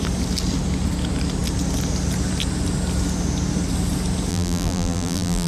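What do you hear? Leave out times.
Long-tailed macaque eating on dry leaf litter: a few faint, scattered clicks and rustles over a steady low background hum.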